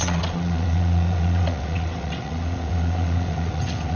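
A steady low hum, then near the end orange juice starts pouring from a bottle into a glass packed with ice, splashing over the cubes.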